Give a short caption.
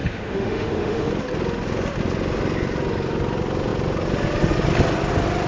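Go-kart engine heard on board, its pitch rising and falling again and again as the kart accelerates and slows through corners, over steady wind and tyre noise.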